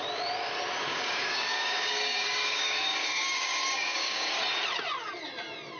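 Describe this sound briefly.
Evolution sliding mitre saw spinning up with a rising whine and cutting through a wooden board.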